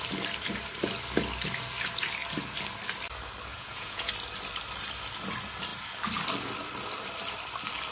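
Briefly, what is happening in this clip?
Warm bath water running steadily, with small splashes, as a cat is washed.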